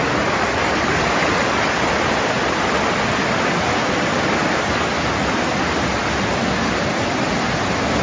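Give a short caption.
Waterfall and a stream cascading over small weirs.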